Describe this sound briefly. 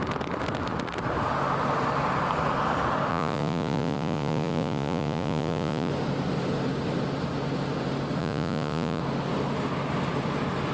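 Inside a pickup truck's cab cruising at highway speed: a steady drone of engine and tyre road noise with a low hum.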